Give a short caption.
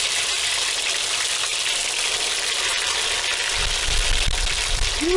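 Batter-coated potato patties (vada) deep-frying in hot oil: a loud, steady sizzle that starts as they go into the fryer.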